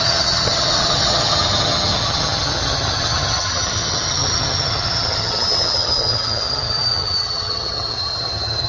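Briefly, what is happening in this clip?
Train wheels squealing against the rails as a train creeps along slowly: a high, thin squeal that falls gradually in pitch, over a steady low rumble.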